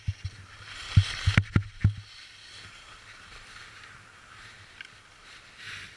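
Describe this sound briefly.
Skis chattering and scraping on hard-packed snow during a descent: rapid trains of short low knocks with a scraping hiss that swells and fades.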